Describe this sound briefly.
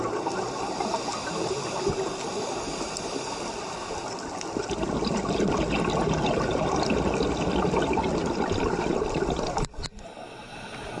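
Water flowing and gurgling in a steady, uneven rush.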